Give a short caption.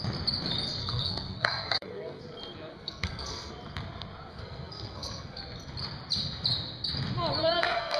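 Basketball being dribbled and bounced on a hardwood gym floor during a game, with sneakers squeaking and players calling out, all echoing in a large hall.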